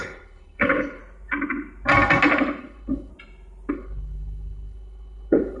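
Sawn wooden planks knocked and clattered into place on a wooden pallet frame: a run of separate sharp wooden knocks, with a rapid cluster about two seconds in and a last knock near the end.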